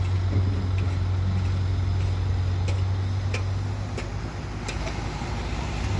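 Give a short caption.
Heavy diesel engine running steadily at low revs.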